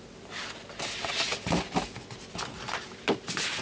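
Stiff card stock and envelopes being handled: a soft paper rustle and slide, then several light taps and clicks as the cards are shifted and set down.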